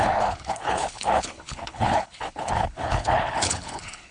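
Adhesive tape being peeled off a copper brake pipe in several short noisy pulls, with low knocks from handling, dying away near the end.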